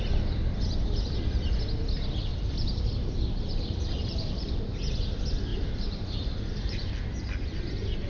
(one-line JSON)
{"title": "Hribarjevo nabrežje, Ljubljana, Slovenia - At the Ljubljanica river embankment", "date": "2020-03-28 08:21:00", "description": "A few minutes spend along Ljubljanica river embankment listening to the almost silent Saturday morning under #Stayathome #OstaniDoma quarantine situation. It has been a very long time since one could enjoy this kind of soundscape in the city center.", "latitude": "46.05", "longitude": "14.51", "altitude": "296", "timezone": "Europe/Ljubljana"}